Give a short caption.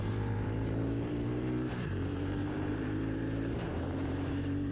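Pit bike engine heard from a camera mounted on the bike, running hard and rising and falling in pitch as the throttle is worked, with a long steady climb in pitch in the latter part as the bike accelerates.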